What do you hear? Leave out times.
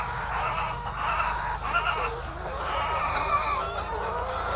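A large flock of hundreds of white laying hens clucking and calling all at once, a dense steady chorus of overlapping calls.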